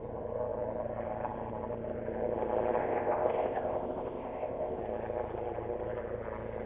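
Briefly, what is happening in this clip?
Helicopter flying in on approach, its engine and rotor sound steady in pitch and growing louder as it comes closer.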